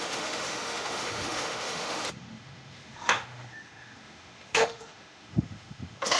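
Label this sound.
simmering pan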